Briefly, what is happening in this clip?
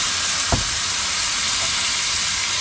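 Camp cooking.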